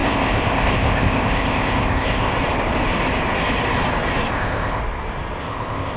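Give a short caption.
Rajdhani Express LHB passenger coaches rushing past close at speed, a loud rumble and rush of wheels on the track.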